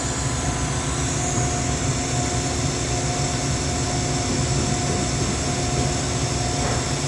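Alternator test bench spinning a 180-amp dual-internal-fan alternator under a 70-amp load: a steady machine hum with a faint high whine.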